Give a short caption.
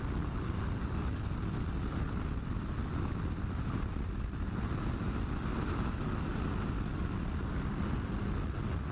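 Wind rushing over the camera microphone on a moving motorcycle, with the Yamaha FZ-09's three-cylinder engine running underneath.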